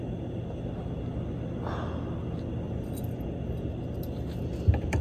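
Steady low hum with a faint higher whine, a soft breath about two seconds in, and a single short thump near the end.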